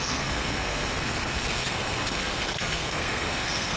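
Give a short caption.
Outdoor ambience.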